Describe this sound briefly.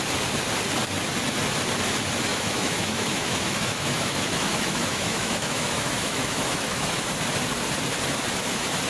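Tall waterfall plunging over a rock cliff, a loud, steady rush of falling water heard close up from just beside and behind the curtain of water.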